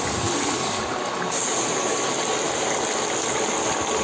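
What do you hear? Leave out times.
Thick curry sauce simmering in a pot, a steady bubbling with faint ticks.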